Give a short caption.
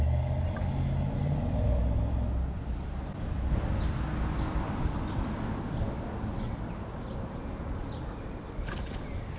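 Street traffic and road noise heard from a moving bicycle, with wind rumbling on the action camera's microphone.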